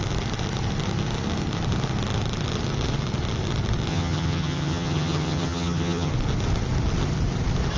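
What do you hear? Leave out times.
Road noise from riding a motorbike in heavy traffic: a steady low rumble of engine and wind, with trucks and motorcycles around and a few short vehicle horn toots.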